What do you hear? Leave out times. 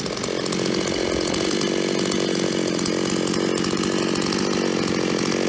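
Solo 644 two-stroke chainsaw running at idle, with the metallic clatter of piston slap from a piston worn to 0.12 mm clearance in its cylinder.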